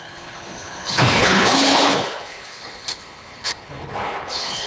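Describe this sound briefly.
Cordless collated drywall screw guns driving screws through plasterboard into a ceiling: repeated short motor whirs, each spinning up and cutting off as a screw seats, with a few sharp clicks between them.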